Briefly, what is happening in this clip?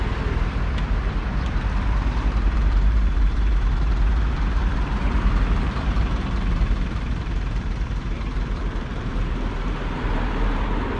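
Street traffic: car engines running close by with a deep low rumble, and cars passing.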